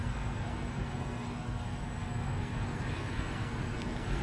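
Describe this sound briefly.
Steady low mechanical hum, like a motor running, over open-air background noise.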